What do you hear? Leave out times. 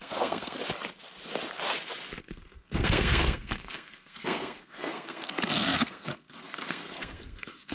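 Nylon fabric rustling and crinkling as a Nemo Tensor sleeping pad, with its insulated space-blanket layers, is pulled from its stuff sack and unrolled by hand.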